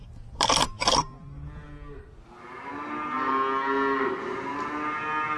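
Two sharp clicks about half a second in, half a second apart, then cattle mooing: one long moo of about three seconds that fades toward the end.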